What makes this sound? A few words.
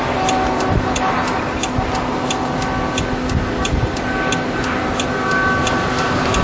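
turn signal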